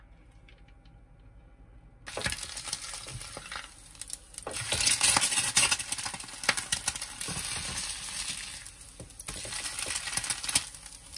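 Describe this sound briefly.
Instant noodles cooking in a small pot on an electric hob, stirred, with the utensil clicking against the pot.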